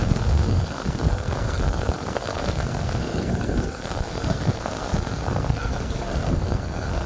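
Wind buffeting the microphone: an uneven low rumble that swells and drops in gusts, over a steady outdoor hiss.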